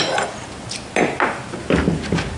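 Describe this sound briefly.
Scissor pipe bender being worked on copper pipe: irregular metallic clicks, clanks and knocks as the bender's guide bar, handles and the pipe strike each other.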